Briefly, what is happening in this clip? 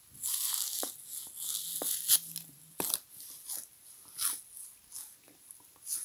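Biting into and chewing a frozen foam kitchen sponge.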